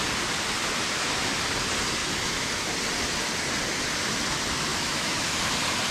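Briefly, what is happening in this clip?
Powerscourt Waterfall, Ireland's highest at about 120 metres, falling into its plunge pool: a steady, unbroken rush of water. Wind gusts on the action-camera microphone add to the noise.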